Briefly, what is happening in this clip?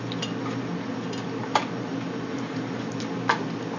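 A few small sharp clicks and taps of plastic and metal parts being handled while a handlebar display is fitted and its cables routed.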